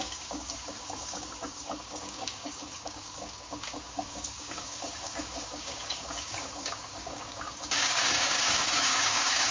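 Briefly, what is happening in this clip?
A breaded chicken patty deep-frying in hot oil, crackling with many small pops.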